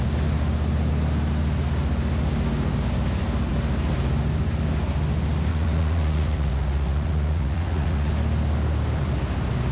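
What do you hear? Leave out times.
River boat's engine running at a steady cruise, a low, even hum, with a constant rush of water and wind over it.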